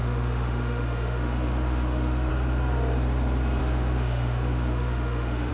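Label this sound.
tractor engine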